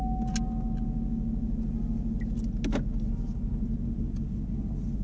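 Chevrolet Camaro idling, heard from inside the cabin as a steady low rumble. A steady high tone stops just over a second in, and there are a couple of light clicks.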